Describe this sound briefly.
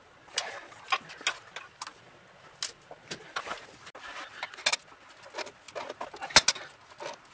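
Irregular clicks, knocks and rustling from hands and tools working on a car's underside, with a few sharper clicks standing out.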